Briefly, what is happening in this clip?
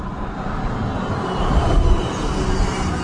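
A GVB Combino tram pulling into a stop.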